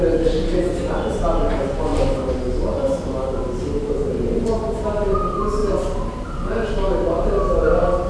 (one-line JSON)
{"title": "Siauliai, Lithuania, in the museum of chocolate", "date": "2014-10-06 18:20:00", "description": "chocolate museum, main room", "latitude": "55.93", "longitude": "23.31", "altitude": "128", "timezone": "Europe/Vilnius"}